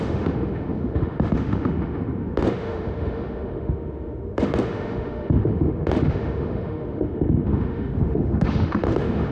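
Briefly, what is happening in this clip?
Consumer aerial fireworks going off over a neighbourhood.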